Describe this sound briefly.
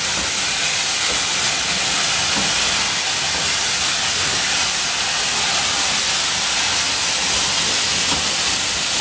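A steady, loud hiss of escaping steam, with a low, uneven rumble of railway carriages rolling slowly past underneath it.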